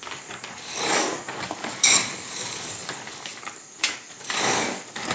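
Packing dried soybeans by hand: a clear plastic tub and woven plastic sacks of beans being handled, with rustling swells as the beans and sacks shift and two sharp plastic knocks.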